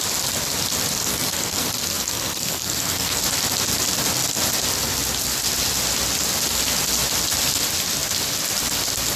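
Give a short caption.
Steady rain shower from a passing cumulonimbus: a dense hiss with the fine patter of drops hitting nearby surfaces.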